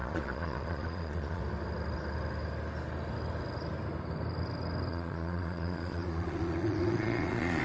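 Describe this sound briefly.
Road traffic passing along a junction: a steady rumble of engines and tyres.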